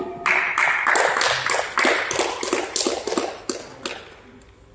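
A quick, regular series of sharp taps or claps, about four a second, dying away after about four seconds, then silence.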